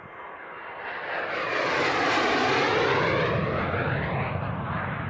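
Military jet making a low, fast pass: its engine noise swells to a loud peak about one and a half to two and a half seconds in, then slowly fades, with a sweeping, phasing tone as it goes by.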